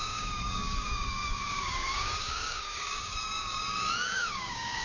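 Small 3.5-inch FPV freestyle quad's brushless motors and propellers whining in flight, the pitch wavering with throttle. The whine climbs sharply about four seconds in, then drops back near the end.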